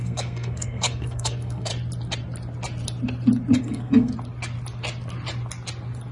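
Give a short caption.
Mini piglet eating scrambled eggs: rapid, faint smacking and chewing clicks.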